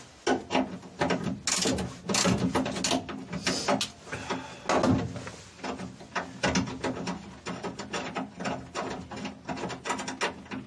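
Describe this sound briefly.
A long-handled ratchet wrench clicking in quick strokes as a nut is tightened.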